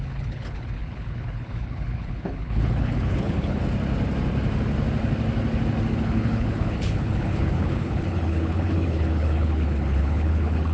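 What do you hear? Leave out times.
Heavy diesel earthmoving machinery running steadily, cut by two brief gaps.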